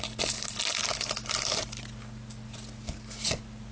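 Foil Pokémon booster pack wrapper being torn open and crinkled by hand, a dense crackling for about the first two seconds, then a few soft ticks as it quietens.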